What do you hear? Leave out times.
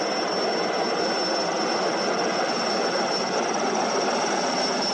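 Erickson S-64 Air-Crane heavy-lift helicopter hovering low over water during a snorkel water pickup for firefighting. Steady rotor and turboshaft engine noise with a high, steady turbine whine.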